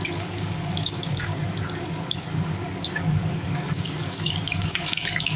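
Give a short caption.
Thin potato slices deep-frying in hot mustard oil in a kadai.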